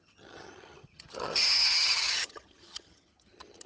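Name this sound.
breathing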